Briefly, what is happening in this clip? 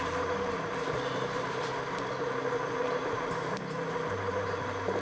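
A small milling machine's spindle motor running with a steady whine while a coated cutter feeds slowly down into steel plate.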